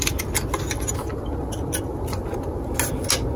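Irregular light clicks and taps of a hand tool working on parts in a car's engine bay, with one sharp click about three seconds in, over a low steady background hum.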